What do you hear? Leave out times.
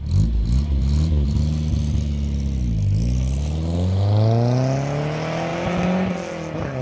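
Nissan 1400 bakkie's 1.4-litre four-cylinder engine through a new 50 mm exhaust with a single silencer, accelerating hard away from a standstill.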